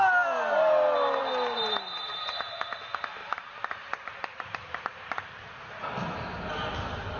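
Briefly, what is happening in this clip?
A handball bouncing on an indoor court amid shouting voices, echoing in a sports hall.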